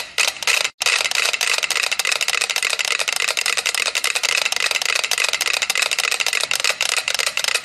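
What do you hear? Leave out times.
Ten mechanical pendulum metronomes ticking, all set to the same tempo but not yet in step.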